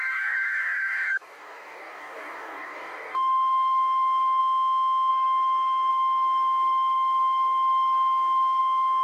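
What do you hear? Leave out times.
NOAA Weather Radio emergency alert on a Reecom R-1630 weather radio.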